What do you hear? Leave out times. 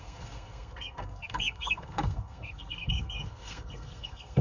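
Chickens clucking with repeated short, high chirping calls, over handling knocks and rustling close by.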